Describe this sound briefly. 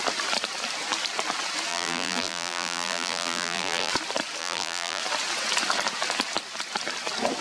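Steady rain falling, with many separate drops tapping sharply close by.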